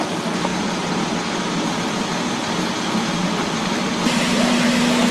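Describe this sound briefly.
Steady drone of fire engines running.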